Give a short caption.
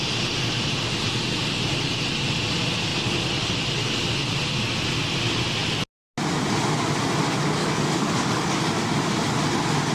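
Corn flakes production line machinery running steadily.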